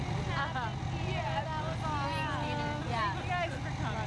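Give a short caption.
Several women chatting and laughing over one another, with a vehicle engine idling steadily underneath.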